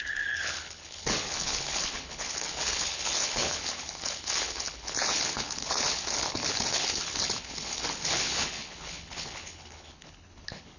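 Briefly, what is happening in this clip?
Plastic packaging crinkling and rustling as a courier pack and the clear plastic wrap around a folded saree are opened and handled.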